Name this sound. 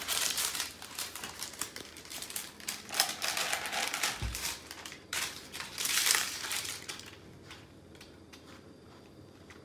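parchment paper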